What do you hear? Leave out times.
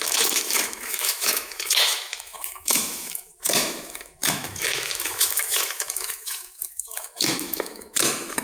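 Hands squeezing and kneading a large mass of glossy slime studded with foam beads. The slime crackles and crunches, with about seven sharp pops along the way.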